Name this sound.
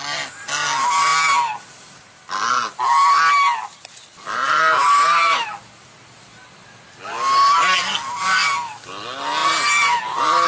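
swan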